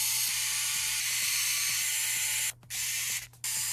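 Electric precision screwdriver running as it drives a laptop battery screw: one run of about two and a half seconds, then two short bursts, each starting and stopping abruptly.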